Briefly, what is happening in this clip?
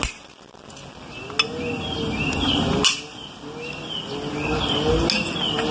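Side-cutting pliers snipping nylon trimmer line.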